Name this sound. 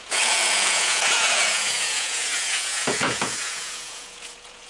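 electric drill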